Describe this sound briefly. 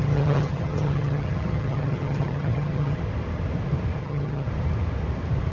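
Steady low rumble of a TEMU2000 Puyuma tilting electric multiple unit running at speed, heard inside the passenger car.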